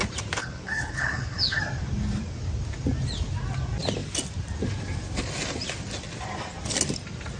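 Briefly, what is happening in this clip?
Domestic chickens clucking faintly, among scattered light clicks.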